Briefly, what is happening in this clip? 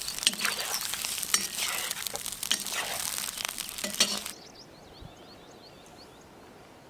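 Sliced bell peppers frying with a loud sizzle in a cauldron over an open fire, stirred with a metal utensil that clinks and scrapes against the pot.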